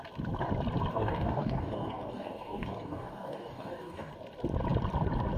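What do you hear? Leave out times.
Scuba regulator exhalations heard through an underwater camera.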